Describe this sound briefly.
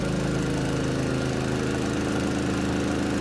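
Small engine of a truck-mounted pesticide sprayer pump running steadily while a hose sprays the pine trees.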